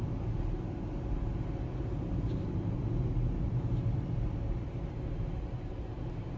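Steady low rumble of a car driving along at road speed, road and engine noise heard from inside the cabin. It cuts off abruptly just before the end.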